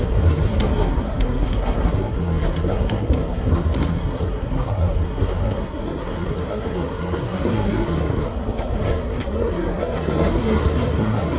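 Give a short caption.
Times Square Shuttle subway train running through the tunnel, heard from inside the front car: a steady, heavy rumble of wheels on rail with scattered clicks over the rail joints.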